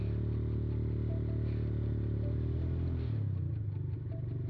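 ATV engine running as the machine is ridden over a dirt track, its note shifting about three seconds in, with some clatter from the bouncing vehicle.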